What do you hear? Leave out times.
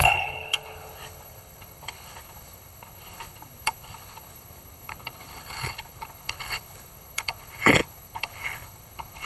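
Small hobby bottles and tools being handled on a workbench.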